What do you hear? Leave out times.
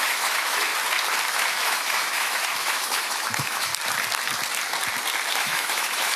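Audience applauding, a long, steady round of clapping.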